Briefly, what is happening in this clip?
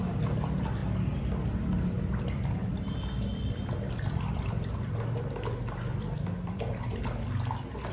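Water diluted with concrete neutralizer being stirred by hand in a plastic bucket: continuous sloshing and swishing of the liquid, over a low background rumble.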